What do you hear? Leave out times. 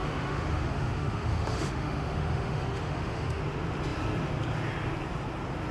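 Steady rumble of road traffic, with a few light clicks of a spoon and chopsticks against a soup bowl.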